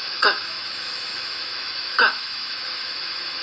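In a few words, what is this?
voice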